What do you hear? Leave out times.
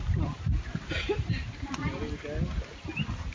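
Hoofbeats of a horse cantering on a sand arena, a run of dull low thuds, with faint voices in the background.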